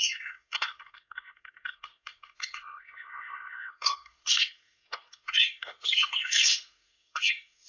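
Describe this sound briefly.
Budgerigar warbling.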